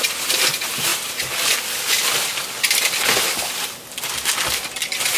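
Thin plastic bag crinkling and rustling as it is cut and torn open with a box cutter, a dense crackle that eases briefly about three and a half seconds in.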